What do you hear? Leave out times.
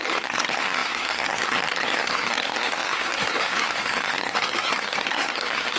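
Steady rain pattering on a surface, a dense even spatter of fine drops that neither builds nor fades.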